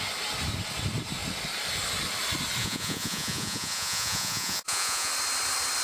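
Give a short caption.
Power drill spinning a mixing paddle through sheetrock joint compound thinned with water in a bucket.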